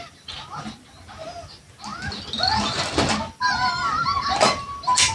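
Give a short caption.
Plastic parts of a ring light's phone holder and stand clicking and knocking as they are handled and fitted, a handful of sharp clicks spread through.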